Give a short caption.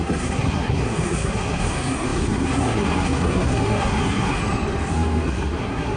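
Double-stack intermodal well cars rolling steadily past: a continuous rumble of steel wheels on the rails, with thin high wheel squeals drifting in pitch above it.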